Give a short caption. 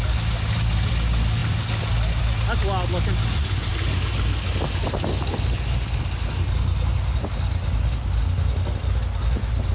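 Engine of an open tube-frame sports car idling steadily with a low, loud note, with people talking over it.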